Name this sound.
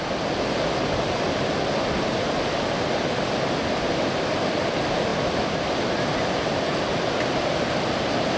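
river rapids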